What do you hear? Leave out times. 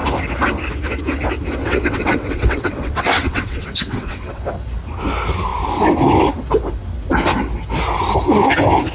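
Close-miked chewing with wet mouth clicks and smacks and heavy breathing through the nose.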